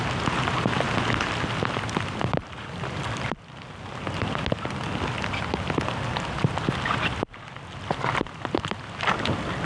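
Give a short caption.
Small fire of birch bark and thin dead sticks crackling, with dense, irregular snaps over a steady hiss.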